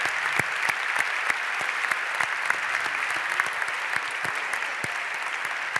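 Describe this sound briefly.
Audience applauding.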